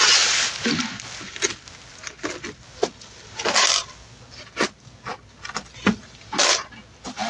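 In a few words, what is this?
plastic sheet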